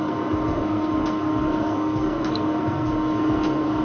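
Small submerged electric utility pump running with a steady hum, with the liquid churning around it as it circulates descaling solution through a diesel engine's cooling lines.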